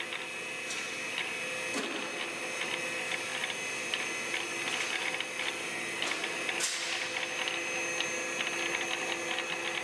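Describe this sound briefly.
Deckel SOE tool and cutter grinder switched on with a click.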